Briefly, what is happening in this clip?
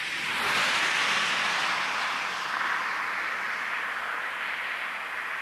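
KiHa 40 series diesel railcar's engine running under power as it pulls away.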